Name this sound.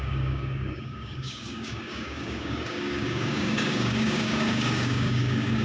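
rumble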